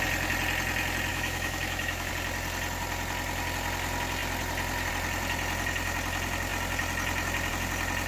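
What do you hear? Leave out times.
Jacobsen LF 550 reel mower's diesel engine: a few clicks.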